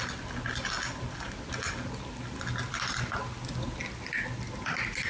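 Small dogs eating: faint, irregular crunching and clicking, a few sharp sounds each second.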